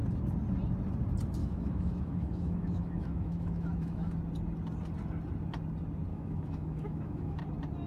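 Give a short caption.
Airliner cabin noise on the ground just after landing: a loud, steady low rumble of engines and wheels that slowly fades as the aircraft slows.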